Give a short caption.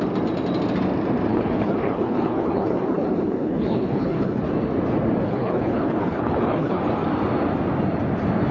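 Arrow Dynamics mine train coaster running along its steel track, a steady loud rumble of the wheels on the rails.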